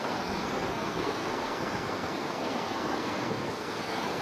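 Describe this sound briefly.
Mountain stream rushing over rocks: a steady, unbroken rush of water.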